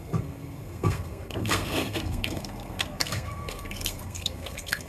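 Fresh soya bean curd wrapped in a wet cloth is squeezed by hand over a basin. The pressed-out whey drips and splashes into the bowl, with wet squishing and an irregular run of small clicks and splats.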